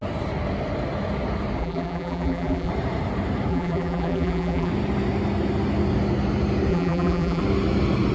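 Indian Railways electric locomotive and its train moving past along the platform: a steady mechanical running noise with a low hum of several held tones, growing gradually louder.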